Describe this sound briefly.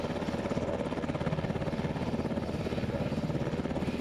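UH-60 Black Hawk medevac helicopter running loud and steady: rotor and turbine noise as it hovers, sits with its rotors turning and flies away.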